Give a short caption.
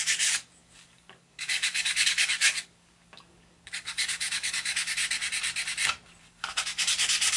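A steel molding-plane iron is hand-sanded on 400-grit sandpaper.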